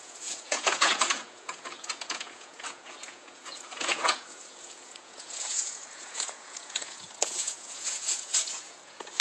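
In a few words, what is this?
dog claws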